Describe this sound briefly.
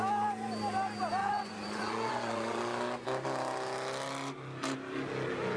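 Off-road 4x4's engine revving hard, its pitch falling and climbing again several times as the vehicle churns through mud and dirt. Crowd voices and shouts are mixed in.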